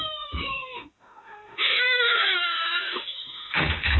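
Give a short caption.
Kitten meowing: two long, drawn-out cries.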